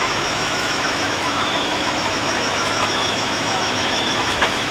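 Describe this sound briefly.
Outdoor ambience of insects trilling.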